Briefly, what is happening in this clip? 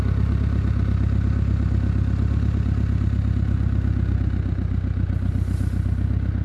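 Small tractor's engine running as it pulls a plough through garden soil, its level dropping and coming back up a few times, with a few brief knocks.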